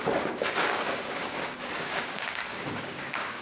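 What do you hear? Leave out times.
Bubble wrap rustling and crackling as wrapped parts are lifted and shifted in a cardboard box.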